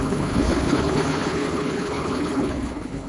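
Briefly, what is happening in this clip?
Diesel engine of an Atlas Copco portable screw compressor running steadily.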